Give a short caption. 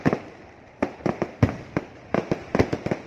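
Fireworks display.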